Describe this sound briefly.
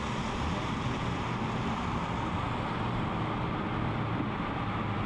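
Inside the cabin of a 2016 Ford Focus RS, its 2.3-litre turbocharged four-cylinder pulls under acceleration in a rolling race, over loud road noise.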